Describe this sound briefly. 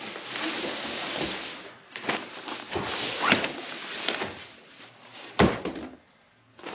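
Cardboard packaging being handled and pulled apart, rustling and scraping, as a folding camping cot in its fabric carry bag is lifted out of the box.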